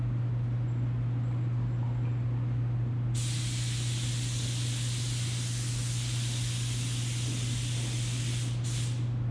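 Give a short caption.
Gravity-feed paint spray gun spraying build primer, a steady hiss of air and atomised primer.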